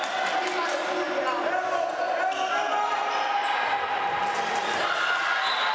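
A handball bouncing on a wooden sports-hall floor, with voices calling across the hall and the echo of a large hall throughout.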